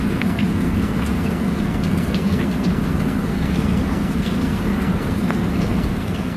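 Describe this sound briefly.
Rain falling steadily, with scattered drops ticking on nearby surfaces over a faint low hum.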